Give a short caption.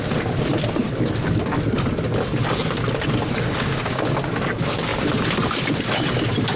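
Polaris Ranger EV's tyres and chassis crunching, rattling and splashing over creek-bed rocks, gravel and shallow water in a steady, dense crackle. The electric drive adds no engine sound, so the terrain noise is all that is heard.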